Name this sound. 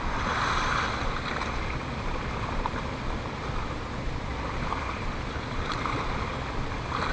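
waves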